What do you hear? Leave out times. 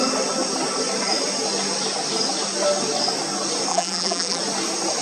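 Steady chorus of field insects chirring.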